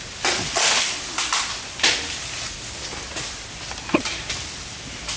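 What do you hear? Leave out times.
Irregular crackling and rustling of branches and leaves, with scattered sharp snaps.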